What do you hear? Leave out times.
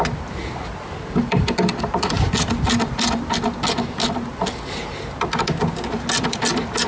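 Ratcheting hand screwdriver clicking in rapid runs as its handle is turned back and forth, driving wood screws into the slats of a plywood record crate.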